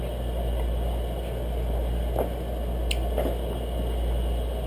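Steady low background hum, with a few faint clicks and taps of small objects being handled.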